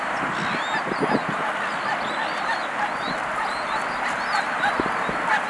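A steady, dense chorus of birds calling by the water, with many short high chirps repeating throughout.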